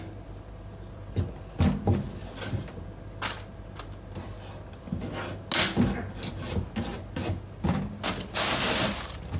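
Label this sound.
vegetable peeler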